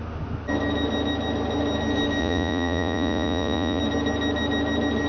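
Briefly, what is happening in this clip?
Class 484 electric train standing at the platform, its onboard equipment humming steadily.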